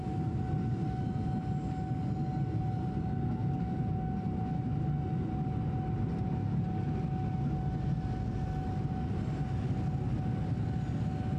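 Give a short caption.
Electric commuter trains rumbling and clattering through a level crossing.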